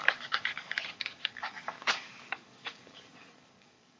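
Paper rustling and crackling as a picture-book page is turned: a string of irregular crinkles and ticks that grows fainter and dies away about three and a half seconds in.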